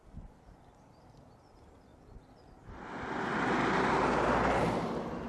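Jet engine noise of an RAF Voyager, a twin-engine Airbus A330 tanker, flying over: faint at first, it sets in abruptly about halfway through, swells to a broad steady-pitched noise and eases off near the end.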